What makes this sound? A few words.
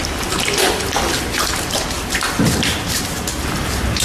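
drips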